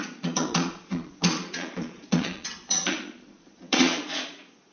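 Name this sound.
tools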